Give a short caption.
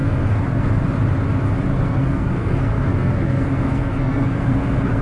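Steady low drone of a ferry's engines and machinery under way: a deep rumble with a constant hum at one pitch on top, swelling slightly now and then.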